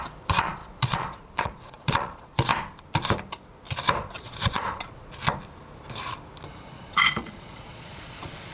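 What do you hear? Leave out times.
Bacon slices unwrapped from their paper, crinkling.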